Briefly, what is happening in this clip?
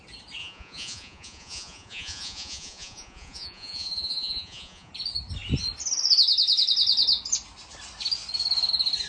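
Small cage birds in an aviary chirping and chattering throughout.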